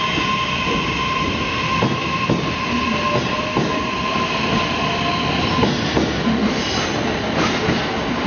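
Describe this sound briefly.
E131-1000 series electric train pulling out.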